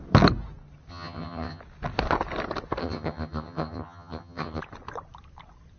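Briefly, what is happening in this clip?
Sharp knocks on a plastic fishing kayak with water splashing.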